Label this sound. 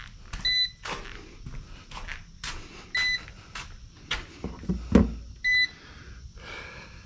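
warning beeper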